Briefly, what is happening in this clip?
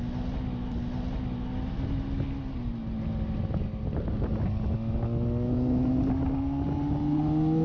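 A 1966 Suzuki T20 (X-6 Hustler) 250 cc two-stroke twin engine under way: running steadily.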